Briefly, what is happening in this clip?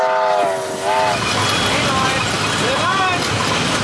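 Steam locomotive whistle sounding two long blasts, one right after the other, each a steady chord; the train's running noise continues beneath, with voices after it.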